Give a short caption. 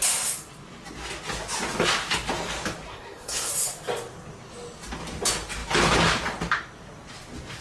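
Kitchen handling noises: an electric rice cooker's lid unlatched and swung open.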